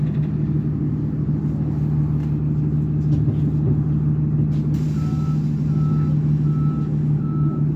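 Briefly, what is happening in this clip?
Cabin sound of a 2009 Nova Bus LFS under way: its Cummins ISL diesel engine drones steadily.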